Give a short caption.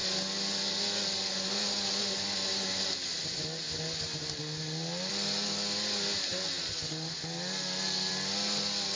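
Snowmobile engine running down a trail.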